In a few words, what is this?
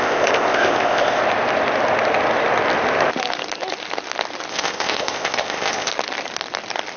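rain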